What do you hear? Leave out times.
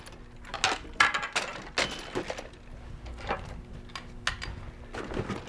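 Folding-kayak frame ribs clattering and knocking against each other as they are packed into a fabric bag.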